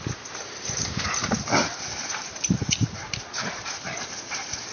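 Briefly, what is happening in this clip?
Two labradoodles running and scuffling on dry grass: irregular paw thuds and rustling.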